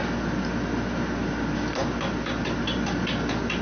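Light metallic clicks and ticks of a thin steel tool working against the hub of a cast-iron drill-press pulley: a sharp click just after the start, another about two seconds in, then a quick, irregular run of small ticks.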